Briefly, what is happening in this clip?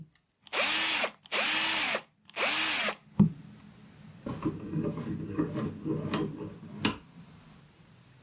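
Electric drill run in eight short bursts, each speeding up and slowing, as it bores into the metal base of a diecast Matchbox Peterbilt wreck truck held in a vise. A sharp knock follows.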